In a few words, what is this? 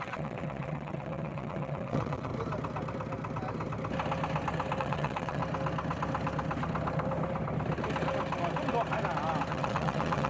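boat engine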